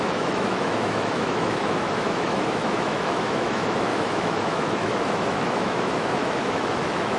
The sound of a roaring waterfall with birds chirping in the background